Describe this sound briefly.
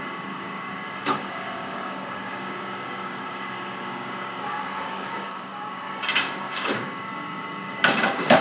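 Baumkuchen oven machinery running: a steady mechanical whir with a constant high whine, broken by scattered sharp metal clanks and knocks.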